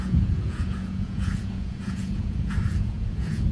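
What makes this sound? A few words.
dog brush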